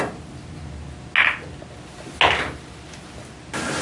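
A pool shot: a soft tap of the cue tip on the cue ball, then two sharp clicks of billiard balls striking, about a second apart.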